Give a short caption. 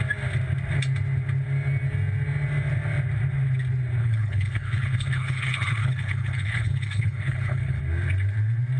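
Rally car engine heard from inside the cockpit, running hard at high revs on a special stage.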